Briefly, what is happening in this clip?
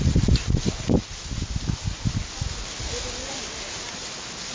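Footsteps rustling and crunching through ferns and dry leaf litter as walkers go downhill.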